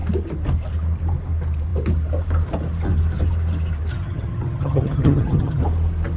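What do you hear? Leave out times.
Twin Mercury Verado 300 V8 outboard engines idling with a steady low hum, with scattered small knocks over it.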